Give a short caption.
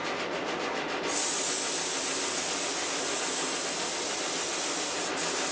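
A paint spray gun hissing steadily over the low hum of the booth's ventilation.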